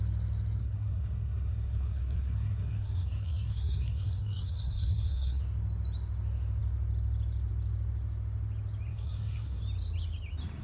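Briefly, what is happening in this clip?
Outdoor birdsong: short bursts of fast, high trilling over a steady low hum.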